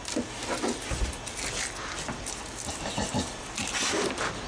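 Shells being pulled off raw easy-peel shrimp by hand: soft, wet crackles and clicks of shell tearing, with a louder rustle about four seconds in.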